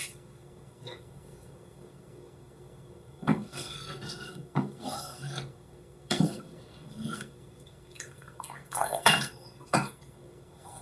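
Plastic ladle knocking and scraping inside a stainless steel soup pot, with soup sloshing. The knocks come irregularly, a dozen or so, the loudest a little past the middle.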